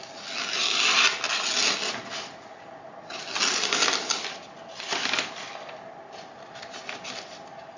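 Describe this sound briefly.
Benchmade Leuku bushcraft knife slicing thin newspaper in a sharpness test: a few short, rasping strokes of blade through paper. Toward the tip the cut shows the edge to be slightly damaged.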